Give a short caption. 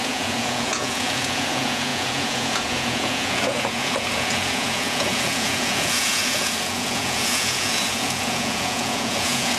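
Okra sizzling in hot oil in a wok with shallots and garlic, a steady frying hiss as it is stirred with chopsticks. A few light clicks of the chopsticks against the pan come through now and then.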